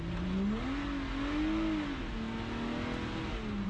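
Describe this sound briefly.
Lotus Exige 350 Sport's supercharged 3.5-litre V6 pulling hard at fairly steady revs.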